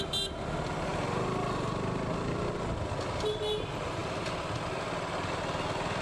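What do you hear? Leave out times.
KTM RC 200 motorcycle engine running at low speed in slow traffic.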